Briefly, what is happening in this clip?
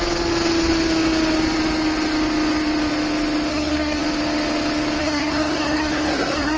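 2006 Suzuki GSX-R750's inline-four engine running hard at high revs near top speed, its note sinking slowly in pitch, under a heavy rush of wind.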